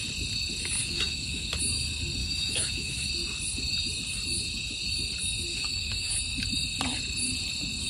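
Night insects chirping in a steady chorus at several high pitches, with a fainter high chirp pulsing about every half second to a second. A few faint clicks of a spoon on a plate come through.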